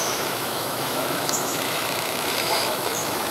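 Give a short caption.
Small birds chirping over a steady background hiss.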